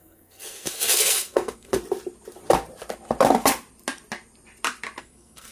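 Plastic food container being handled and set down: a short rustle about half a second in, then a string of irregular sharp clicks and knocks.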